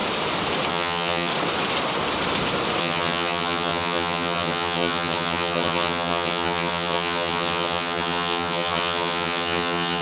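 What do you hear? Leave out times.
Steady rain falling, an even hiss of many drops without a break.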